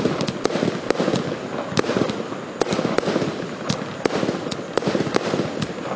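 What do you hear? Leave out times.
A 100-shot 0.8-inch consumer firework cake firing in a rapid, unbroken barrage.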